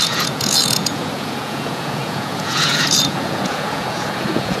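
Fishing reel working against a hooked jack crevalle: two short, high-pitched spells of reel noise, one right at the start and one about three seconds in, over a faint steady hiss.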